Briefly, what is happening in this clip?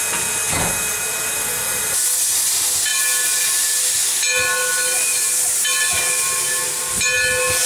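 Black River and Western 2-8-0 #60, a Consolidation steam locomotive, hissing loudly as steam blows out around its cylinders.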